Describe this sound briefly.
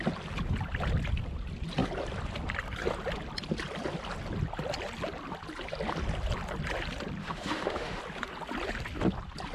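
Kayak paddling: paddle blades splashing and dripping at irregular intervals as the kayak moves through lily pads, with wind rumbling on the microphone.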